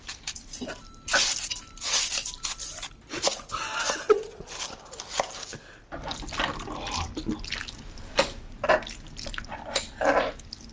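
Close, wet, sticky sounds of sauce-coated pasta being lifted and stirred with chopsticks, with shaved ice being spooned out of a metal bowl onto pasta; a run of irregular small clicks and slurpy crackles.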